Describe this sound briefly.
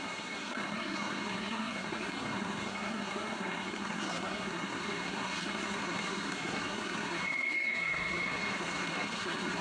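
Diesel locomotive engine running steadily as the locomotive rolls slowly over the station points.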